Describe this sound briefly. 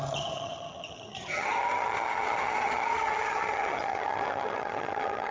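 Live sound of an indoor basketball game: a ball bouncing on the hardwood court amid crowd and player voices echoing in the arena hall.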